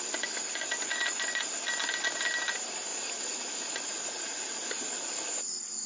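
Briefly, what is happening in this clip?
Steady high-pitched chorus of crickets.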